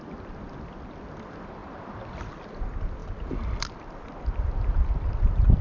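Steady rush of flowing river water, with a single sharp click a little before the four-second mark and low rumbling close to the microphone over the last second and a half.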